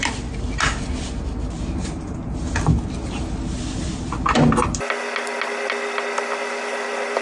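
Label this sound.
tapping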